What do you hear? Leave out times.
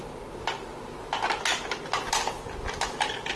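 Plastic mains plug and power cord being handled and pushed at a power strip: an irregular string of sharp clicks and knocks.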